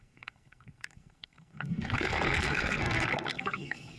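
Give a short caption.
Scuba regulator breathing underwater, heard from the diver's own camera. A faint hiss and small clicks come first.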